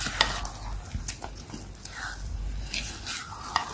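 Silicone spatula stirring a gritty sugar-and-coffee scrub in a glass bowl: faint, irregular scrapes and light clicks against the glass.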